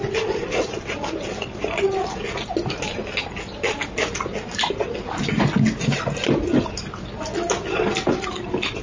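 Close-miked eating sounds from two people eating pav bhaji by hand: wet chewing and lip smacking, with soft squishes as pav bread is torn and dipped into the bhaji. A few louder smacks land about five and a half and six seconds in.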